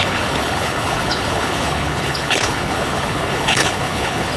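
Two quick, sharp scrapes of a knife along a ferro rod, a little over a second apart, the first the louder, striking sparks into tinder to light a fire.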